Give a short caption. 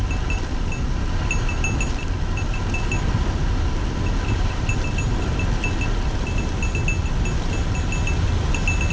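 Wind rushing over the handlebar-mounted camera of a road bike going downhill, with runs of rapid, even ticking from the rear freewheel as the bike coasts.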